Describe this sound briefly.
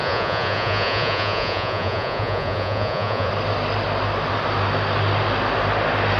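The twin Rolls-Royce Tyne turboprop engines of a Transall C-160D running as the aircraft rolls along the runway: a steady drone with a low hum and a high whine.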